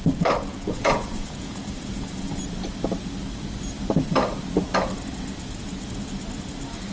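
Summer toboggan sled running down its steel track: a steady rolling rumble from the wheels, with a few sharp clacks and rattles about a second in and again around four to five seconds in.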